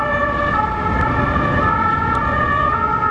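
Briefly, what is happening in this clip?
French police two-tone siren alternating steadily between two notes.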